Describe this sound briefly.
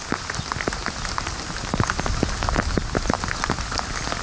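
Rain falling, with scattered drops striking close by as irregular sharp ticks over a low steady hiss.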